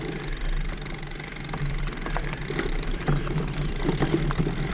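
Mountain bike riding along a dirt forest trail: a steady low rumble of tyres and wind noise, with scattered light clicks and rattles from the bike.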